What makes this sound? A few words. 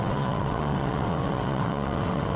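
race car engine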